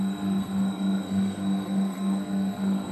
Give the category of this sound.
Soundscapes > Urban